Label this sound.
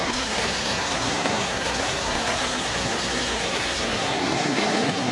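airsoft gun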